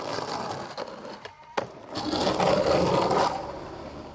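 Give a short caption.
Skateboard wheels rolling over concrete, broken by several sharp clacks of the board striking.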